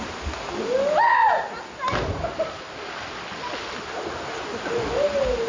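Steady rush of a waterfall, with a person's loud, high-pitched shout about a second in and a short, sharp hit just after it.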